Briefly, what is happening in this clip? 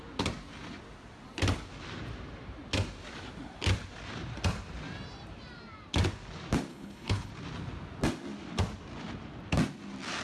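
Aerial fireworks display.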